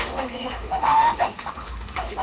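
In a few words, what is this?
chicken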